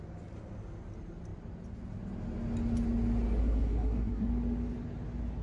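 A low vehicle-engine rumble with a steady hum. It swells to its loudest around the middle and then eases off.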